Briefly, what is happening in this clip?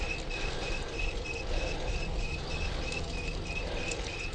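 Bicycle chain set with all its slack taken out, making a rhythmic high chirp as the bike rides along, the pitch creeping slightly higher later on. Heavy wind rumble on the microphone runs underneath.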